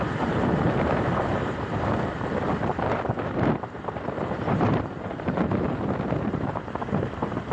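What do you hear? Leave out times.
Loud, gusting wind noise on the microphone of a moving motorcycle, with the motorcycle's engine running underneath.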